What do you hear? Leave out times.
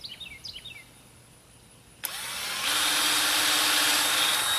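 Cordless drill run in five bursts at a stainless steel hinge on a plywood door, each starting and stopping sharply.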